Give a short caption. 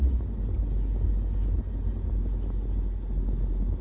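Road noise inside a car's cabin while cruising on a highway: a steady low rumble of engine and tyres.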